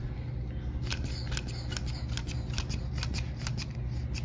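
Mityvac hand vacuum pump being squeezed repeatedly, a quick run of sharp plastic clicks, a couple of strokes a second, starting about a second in and stopping near the end. It is pulling vacuum on an oiled piston to test the seal of newly installed piston pin retainers.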